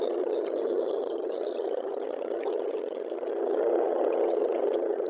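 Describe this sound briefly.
Breeding chorus of many male European common frogs (Rana temporaria), a continuous deep grumbling made through their vocal sacs as the males call to mate.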